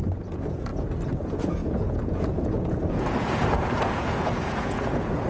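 Road noise inside a moving bus: a steady low rumble with a few light rattles, swelling into a louder rushing hiss about two and a half seconds in.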